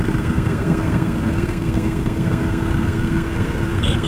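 Yamaha R15's 155 cc single-cylinder engine running at a steady pitch while ridden, with a low rumble of wind and road noise. Near the end come several short high beeps in quick succession.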